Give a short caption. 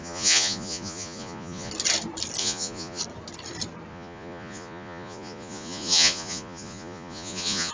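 Plastic wrapper of a Gansito snack cake being torn and peeled open, a few short crinkling bursts.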